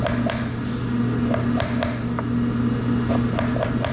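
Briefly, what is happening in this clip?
Metal spoon scraping the skin off a piece of fresh ginger, in short scattered scratches and clicks, some in quick pairs. Under it a steady low hum, like a fan.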